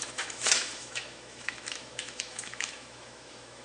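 Plastic-wrapped meat package crinkling and crackling as it is picked up and handled, a scatter of small irregular clicks and rustles that dies away near the end, over a faint steady hum.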